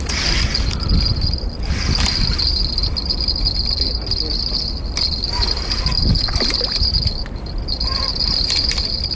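Spinning reel being wound in while playing a hooked fish: a steady high whirr that stops briefly a few times. Wind rumbles on the microphone underneath.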